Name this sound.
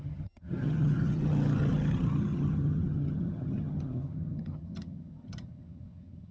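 engine, spanner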